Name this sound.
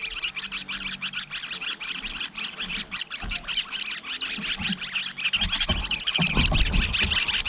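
nestling birds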